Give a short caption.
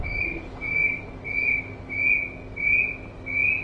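Recorded call of a little spotted kiwi played from a museum exhibit's speaker.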